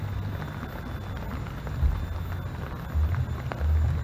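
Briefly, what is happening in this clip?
Footsteps through bamboo leaf litter: irregular low thuds of walking and body movement close to the camera, with scattered faint ticks and crackles.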